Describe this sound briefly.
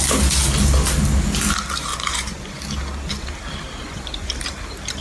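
A crisp sheet of roasted seasoned seaweed (gim) bitten and chewed close to the microphone.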